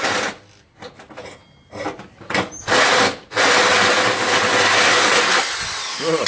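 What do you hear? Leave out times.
Corded electric drill driving a hole saw through the sheet-steel front guard of a Toyota Prado 90 to cut the snorkel hole.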